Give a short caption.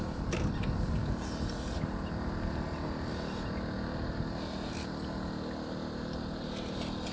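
Water slapping against the side of a small drifting metal boat, with wind on the microphone and a few light knocks.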